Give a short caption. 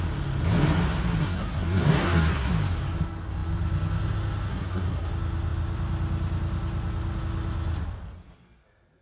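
1991 Porsche 964's air-cooled flat-six cold-starting.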